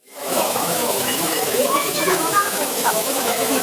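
Strips of meat sizzling on a hot griddle plate, a steady spitting hiss of frying fat that fades in over the first half second, with people talking in the background.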